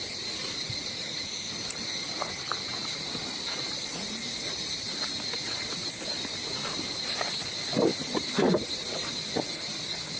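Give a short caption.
Steady insect chorus, a high drone in the forest.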